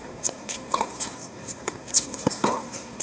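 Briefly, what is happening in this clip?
Tennis rally on a hard court.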